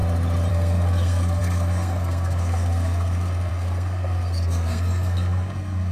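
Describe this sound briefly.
Komatsu D51PX bulldozer's diesel engine running continuously.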